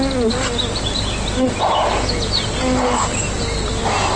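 An insect buzzing, its pitch wavering, with faint short bird chirps and a few brief soft noises.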